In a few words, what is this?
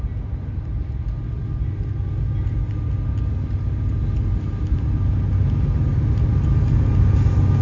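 freight train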